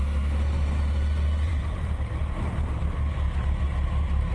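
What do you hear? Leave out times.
Kawasaki inline-four sport motorcycle engine running at low revs as the bike rolls slowly, picked up by the bike's on-board camera: a strong, steady low engine drone.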